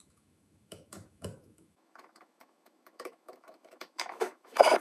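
Light, irregular clicks and taps from hand tools and small parts being handled on a 3D-printed key-copying jig while the key is repositioned, getting busier in the second half. A louder, brief sound comes just before the end.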